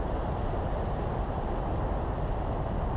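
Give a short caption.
Light single-engine propeller airplane's engine and propeller drone under heavy wind rush on a short final approach.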